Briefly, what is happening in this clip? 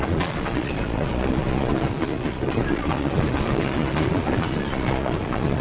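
Freight cars (tank cars and a covered hopper) rolling steadily past at low speed, steel wheels clicking over the rail joints above a continuous rumble.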